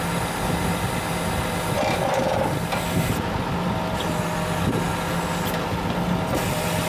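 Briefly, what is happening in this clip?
Timber lorry's diesel engine idling steadily.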